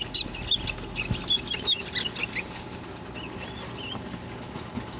Sound effects > Animals
Rodents - Brown Rats; Several Babies Squeaking, Close Perspective
A group of baby domestic brown rats squeak while nourishing on their mom's milk.
pet-store, squeak, rat, pet, pet-shop, baby